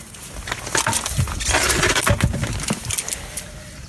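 Scattered light metallic clicks and knocks, some close together, as tools and parts are handled around a car's front suspension.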